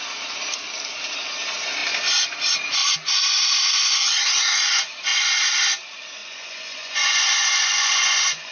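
Several loud rushes of hissing noise, each a second or so long and cutting off abruptly, over a fainter steady hiss.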